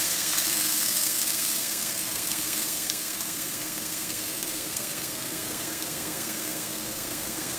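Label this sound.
wok frying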